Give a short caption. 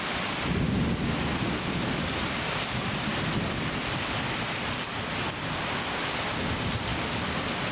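Heavy rain pouring down steadily in a thunderstorm.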